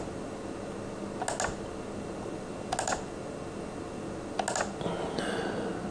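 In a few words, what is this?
computer mouse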